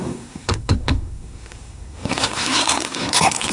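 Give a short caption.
Chopsticks stirring sticky, sauce-coated Jjapaghetti instant noodles in a paper cup.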